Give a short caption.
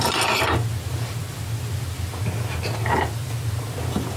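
Seashells scraping and clinking against each other as a hand picks through a pile of them, in a few short bursts, over a faint steady hum.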